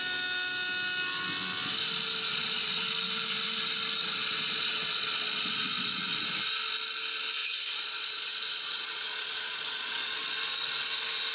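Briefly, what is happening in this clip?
H0 model train running, its motor and sound-decoder running sound steady throughout.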